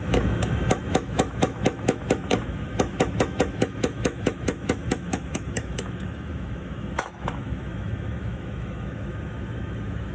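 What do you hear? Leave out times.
Hammer tapping a pin punch to drive the pull pin out of a snow plow control valve's cable clevis.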